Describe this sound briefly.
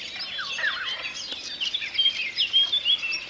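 Chorus of many songbirds singing at once, with overlapping chirps, trills and short whistled sweeps.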